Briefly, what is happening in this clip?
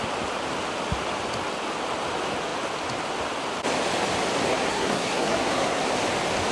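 Flash-flood water rushing across a road: a steady, even rushing noise.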